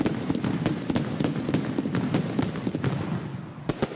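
Fireworks crackling: a dense, continuous run of rapid sharp pops and crackles, with a couple of louder cracks near the end.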